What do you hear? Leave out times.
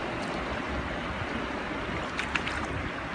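Mountain stream water running in a steady hiss.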